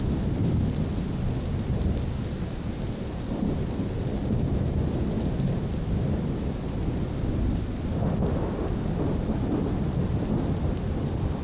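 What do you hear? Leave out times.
Thunder rolling over steady rain.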